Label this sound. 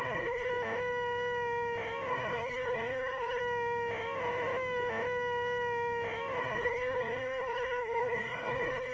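man's voice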